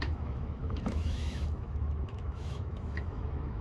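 Steady low rumble of nearby road traffic, with a brief swish about a second in and a shorter one near the end, from the travel trailer's pleated door screen being slid.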